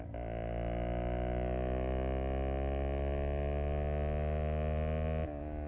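Single-cylinder engine of a Zontes U125 scooter running under throttle. Its pitch climbs slowly for about five seconds, then drops suddenly and quiets near the end.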